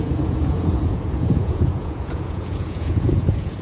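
Wind buffeting the microphone, a low, gusty rumble that rises and falls.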